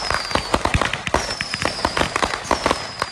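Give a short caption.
A rack of large and small Roman candles firing together, giving rapid, continuous popping.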